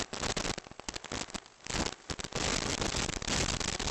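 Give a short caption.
Crackling, hissing static from the audio channel of an analog FPV video link, breaking up irregularly as the radio signal fades.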